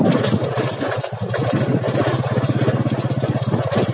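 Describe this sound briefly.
Motorcycle engine running steadily at low speed, with frequent knocks and rattles from riding over a rough dirt track.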